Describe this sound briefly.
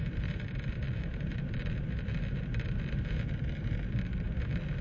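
Cabin noise inside a Ryanair Boeing 737-800 on landing approach with its flaps extended.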